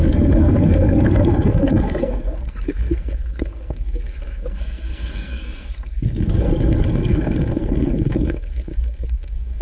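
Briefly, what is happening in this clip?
A snorkeler breathing through a snorkel, heard through an underwater camera.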